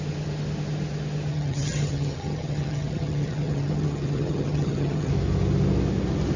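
Transit bus running, heard from inside the passenger cabin: a steady low drone that grows louder about halfway through, with a short hiss about one and a half seconds in.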